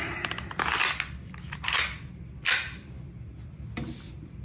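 VFC Sig Sauer P226 MK25 gas blowback airsoft pistol being loaded and fired: a few metal clacks as the magazine goes in and the pistol is readied, then one sharp shot with its slide cycling, about two and a half seconds in.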